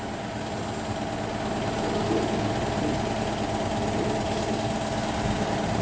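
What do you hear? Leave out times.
Steady hum of idling cars and road traffic.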